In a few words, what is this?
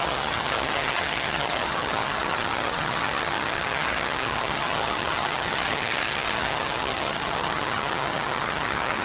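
storm wind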